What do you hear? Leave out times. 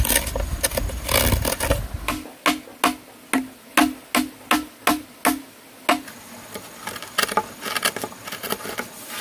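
Chopping strikes on green bamboo.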